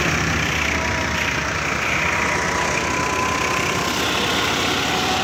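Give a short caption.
A tractor-driven wheat thresher running steadily: the tractor's engine turns the thresher through its shaft while the machine blows out straw and chaff, making one continuous loud mechanical noise.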